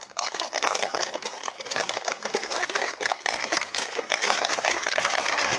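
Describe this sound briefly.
Plastic packaging crinkling and crackling as it is worked and pried open by hand.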